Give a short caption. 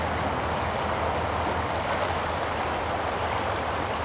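Shallow creek water running steadily over a cobble bed, an even rushing sound, with a low steady hum underneath.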